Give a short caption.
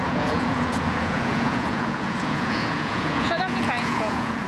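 Steady street traffic noise, loud on the open-air microphones.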